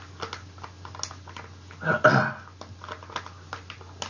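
Thin plastic snack packet crinkling and clicking as it is handled in the hands, with a short burst of voice about two seconds in.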